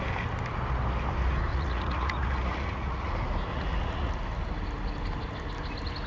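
Wind rumbling on the microphone over a steady outdoor hiss. In the last second or so, faint rapid ticking from a Shimano Caenan baitcasting reel being cranked to retrieve the lure.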